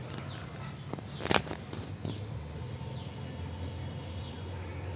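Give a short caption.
Small birds chirping outdoors.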